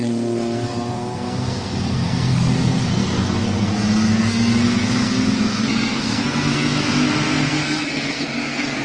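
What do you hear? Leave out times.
Several mini-truck race engines running at speed around a short oval. The engine pitch dips and rises as the trucks go around, a steady continuous drone with no break.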